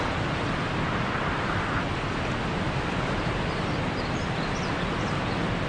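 Steady rush of a waterfall, a constant even noise of falling water. A few faint high chirps come in about four to five seconds in.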